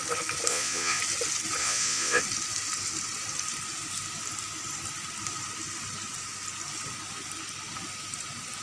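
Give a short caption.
Sliced onions sizzling in hot oil in a metal pot while a wooden spoon stirs them, with a steady hiss that eases gradually.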